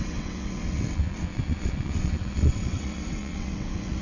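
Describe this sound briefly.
Hand-held electric polisher buffing a fiberglass boat hull, its motor running at a steady speed with a constant whine.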